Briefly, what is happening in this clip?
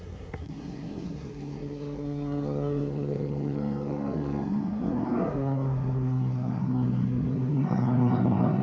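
Small propeller plane flying low overhead: a steady engine-and-propeller drone that grows steadily louder.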